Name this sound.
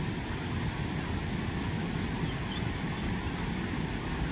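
river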